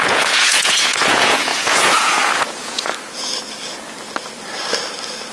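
Crunching and rustling of a person moving through deep snow, loud for the first two and a half seconds, then faint, with a few sharp clicks.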